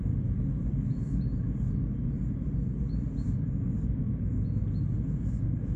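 Diesel locomotive engine running steadily at low revs, a constant low rumble.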